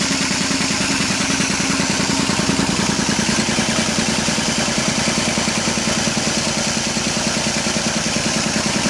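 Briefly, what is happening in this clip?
LeRoi Dresser Series 800 three-cylinder, two-stage reciprocating air compressor pump running steadily, belt-driven by a 10 horsepower electric motor, with a rapid, even pulsing from the pistons over a steady hum.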